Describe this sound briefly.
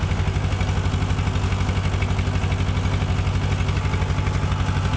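Tractor engine running steadily while towing a baler whose pickup is gathering cut grass into a bale.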